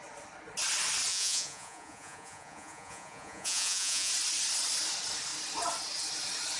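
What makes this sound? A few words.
tyre press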